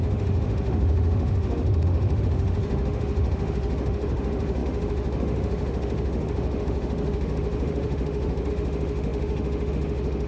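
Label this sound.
boat engine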